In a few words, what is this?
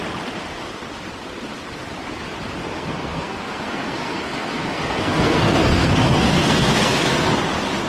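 ocean waves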